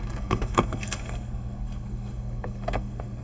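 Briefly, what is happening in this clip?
Scattered light clicks and taps of a small screwdriver and fingers on a laptop's plastic and metal deck as small screws are taken out, over a steady low hum.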